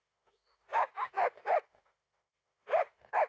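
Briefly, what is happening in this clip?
Weimaraner barking in five short bursts of three or four quick barks each.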